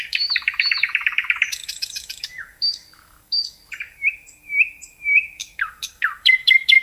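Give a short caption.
Common nightingale singing a run of varied phrases: fast rapid-fire repeated notes and trills alternating with clear whistled notes.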